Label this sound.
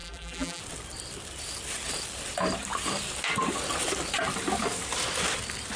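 cricket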